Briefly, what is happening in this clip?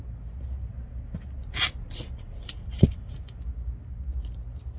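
Gloved hands handling the leafy vine of a Dioscorea elephantipes on its wire support: faint rustling and ticking.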